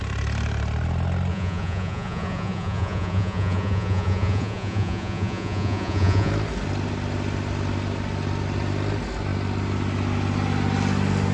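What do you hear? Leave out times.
New Holland tractor's diesel engine running hard under load as it pulls a disc implement deep through sandy soil.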